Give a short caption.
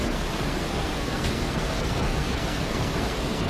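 Creek water rushing steadily over a small cascade into a pool, an even, continuous hiss.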